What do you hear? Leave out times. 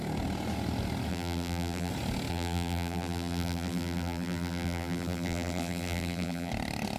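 Engines of racing klotok longboats running hard at speed.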